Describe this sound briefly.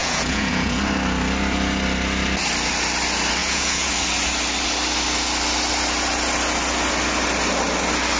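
Ferrex petrol high-pressure washer: its small petrol engine runs steadily under the hiss of the water jet from the fan nozzle striking pebble-finish concrete steps.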